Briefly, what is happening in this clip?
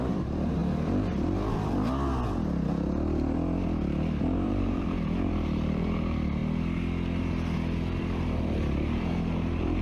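Dirt bike engine under race load, its revs rising and falling again and again as the throttle is worked on and off.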